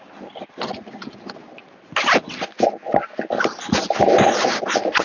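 Crackling, scraping handling noise on an earbud microphone as it is rubbed and knocked about. It comes in irregular scratches and knocks that grow much louder about two seconds in.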